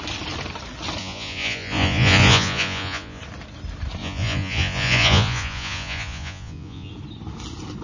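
Decathlon Rockrider 540 mountain bike rolling over a dirt trail close by, its tyres rumbling and crunching on the soil. The sound swells twice as the bike passes, about two seconds in and again about five seconds in.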